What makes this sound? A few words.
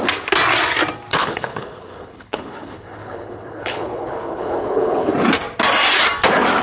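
skateboard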